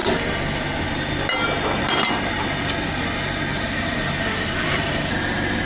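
Metal ladle and lid clinking against a Dutch oven: a couple of light clinks, then sharper clanks about one and two seconds in as the pot is covered.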